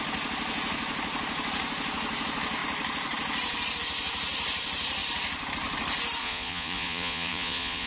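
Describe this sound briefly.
Red horizontal single-cylinder diesel engine running steadily, belt-driving a large circular saw that rips waru logs into planks.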